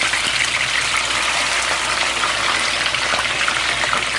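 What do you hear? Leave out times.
Whole horse mackerel frying in hot oil in a pan.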